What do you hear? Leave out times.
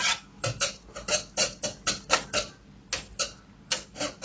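Metal wire whisk clicking against the sides of a saucepan while stirring thickened white sauce.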